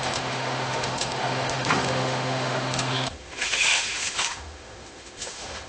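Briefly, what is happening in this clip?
Green chilies being sliced on a boti, an upright kitchen blade: a string of small, sharp cutting clicks and snips.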